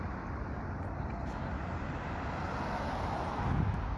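Steady outdoor street noise of road traffic, swelling a little near the end.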